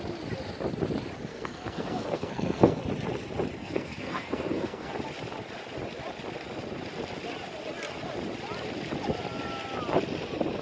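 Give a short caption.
Crowd chatter: many voices talking at once, none close enough to make out, with wind rumbling on the microphone.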